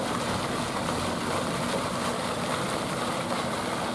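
Ornamental fountain jets falling into their basin: a steady rush of splashing water.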